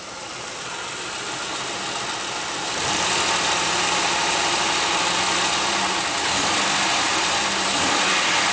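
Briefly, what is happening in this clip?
2001 Pontiac Aztek GT's 3.4-litre V6 idling rough with a misfire, shaking and bogging down.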